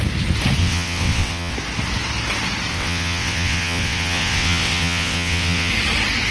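Wind buffeting the microphone in gusts, with a steady rushing hiss that builds to its loudest a little past halfway and eases off near the end.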